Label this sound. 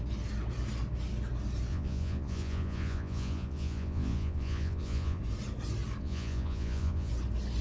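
spatula stirring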